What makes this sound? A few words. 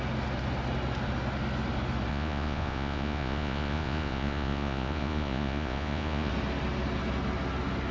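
truck engine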